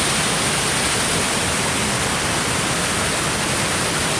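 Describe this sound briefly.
Whitewater cascades of a mountain creek rushing over mossy boulders: a steady, unbroken roar of falling water.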